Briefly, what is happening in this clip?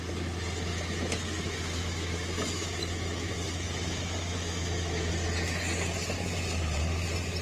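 Heavy diesel engine of earthmoving machinery running steadily, a low continuous drone.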